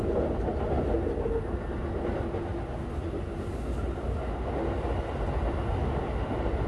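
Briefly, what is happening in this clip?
Keikyu 1000-series electric train (set 1033, Siemens GTO-VVVF inverter) running, heard from inside the car. There is a steady rumble of wheels on the rails.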